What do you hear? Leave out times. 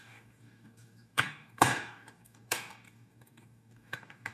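Kitchen clatter: a string of sharp knocks and clacks as things are handled and set down on a counter.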